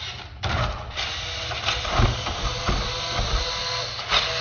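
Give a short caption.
Rastar 1/16 GMC Hummer EV RC truck driving, its electric drive motor and plastic gearbox giving a steady mechanical whine.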